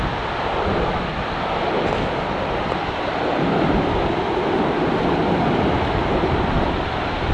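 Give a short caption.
Rushing floodwater of a creek running high at flood stage, breaking over submerged rapids in a steady, even rush. Wind buffets the microphone, adding an uneven low rumble.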